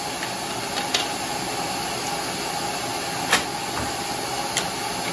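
A few light wooden knocks as white oak and purpleheart coaster blanks are set down on a plywood crosscut sled, the sharpest about two-thirds of the way through, over a steady background hum.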